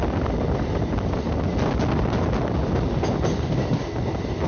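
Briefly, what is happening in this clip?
Two blasts of an Indian train's horn.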